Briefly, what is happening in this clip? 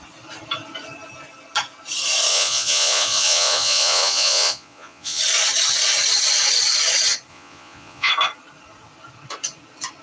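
Lathe-turning tool cutting a small spinning wooden spindle down to its final diameter.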